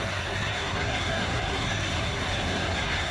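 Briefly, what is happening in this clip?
Steady wind rush over the microphone mixed with a sport motorcycle's engine and tyre noise at highway cruising speed.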